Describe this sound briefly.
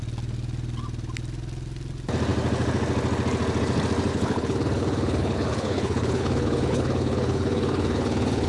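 Yamaha Grizzly 700 ATV's single-cylinder engine running at low, steady speed while the quad crawls through mud towing a loaded cart.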